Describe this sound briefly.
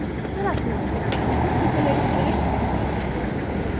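Steady low rumble of town ambience at night, with faint voices of people now and then.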